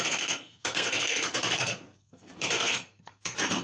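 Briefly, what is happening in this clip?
A hammer striking a wood chisel as it is driven into a board, cutting out a recess.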